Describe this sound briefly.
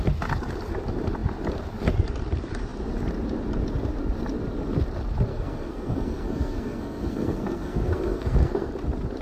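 Mountain bike rolling over a bumpy grass-and-dirt track: a steady rumble of wind on the microphone and tyres on the ground, with scattered knocks and rattles from the bike jolting over the ruts.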